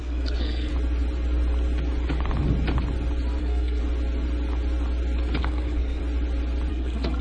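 Steady low mains hum on the recording, with a few faint scattered keyboard clicks as a command is typed.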